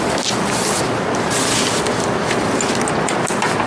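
Steady background hiss with a few light clicks, one about half a second in and a pair about three and a half seconds in, from small pump seal parts being handled and fitted by hand.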